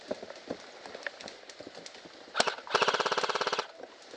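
Airsoft electric gun (AEG) firing one short full-auto burst of about a second, a fast even rattle of the motor and gearbox cycling, with a single sharp crack just before it.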